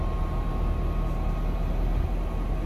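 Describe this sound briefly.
Optare Metrodecker double-decker bus on the move, heard from inside on the upper deck: a steady low rumble with a thin whine that drifts a little up and down in pitch.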